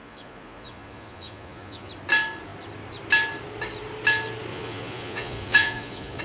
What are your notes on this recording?
The recording was made on the train line between Benevento and Avelino, a rail line that was shut down in October 2012.